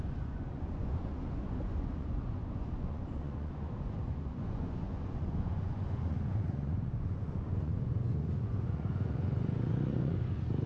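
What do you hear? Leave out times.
City street traffic.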